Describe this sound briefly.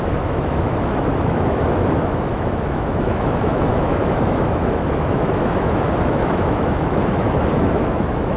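Ocean surf: small waves washing onto a sandy beach in a steady rushing wash that rises and falls gently, with no single loud crash.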